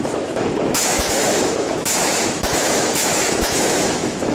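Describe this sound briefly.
Fireworks going off in a dense, continuous barrage of rapid bangs and crackling.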